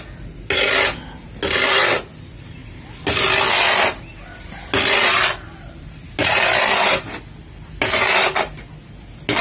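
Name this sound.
shovel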